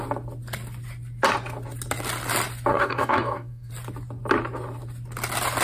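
A deck of tarot cards being shuffled by hand: repeated short rustling flutters of the cards with a couple of sharp snaps, over a steady low hum.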